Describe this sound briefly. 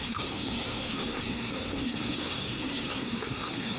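A person eating with wooden chopsticks.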